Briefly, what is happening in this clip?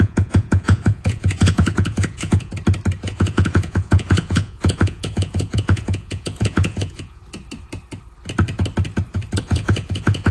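Metal fork beating thick, solid coconut cream, clicking against its container as it works the cream toward liquid. It starts as scattered taps.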